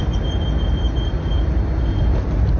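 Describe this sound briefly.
Wind rumbling on the microphone with road noise during a bicycle ride.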